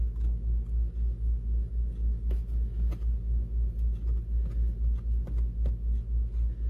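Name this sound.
spatula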